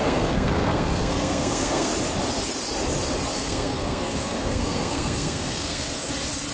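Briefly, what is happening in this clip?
All-white BNSF intermodal freight train's cars rolling past on a curve: a steady rumble and clatter of wheels on rail, with a high-pitched flange squeal that comes and goes.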